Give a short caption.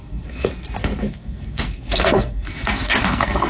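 Glossy pages of a large-format illustrated album being turned by hand.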